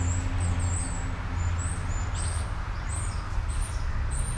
poems garden, Via Pasquale Besenghi, Trieste, Italy - could be secret garden
overgrown garden, trees and abandoned, fenced well, birds and mosquitoes allover ...